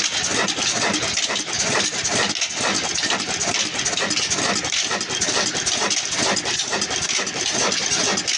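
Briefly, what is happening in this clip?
Old black desi diesel engine running steadily, with a fast, even clatter of strokes.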